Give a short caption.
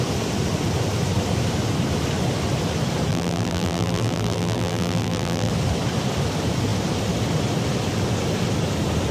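Waterfall in flood: muddy floodwater rushing over and between rock ledges in a loud, steady, even rush.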